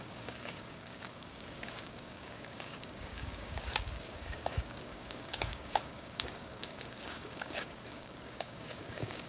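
Sticky slime with shaving cream mixed in, squeezed and kneaded by hand: faint, irregular little clicks and crackles as it is worked.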